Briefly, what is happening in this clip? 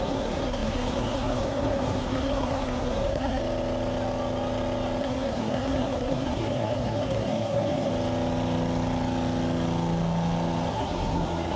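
UTVA-66's piston engine running loud and steady at high power during the takeoff roll and climb, heard from inside the cabin.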